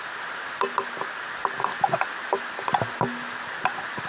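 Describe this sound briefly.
Footsteps picking their way over the rocks of a shallow stream bed: irregular knocks and clicks of shoes on stones, some sharp, some in quick clusters.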